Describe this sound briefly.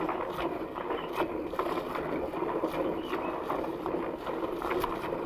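Cow being milked by hand: thin jets of milk squirt from the teats into a plastic bucket of frothy milk in a quick, uneven run of hissing squirts.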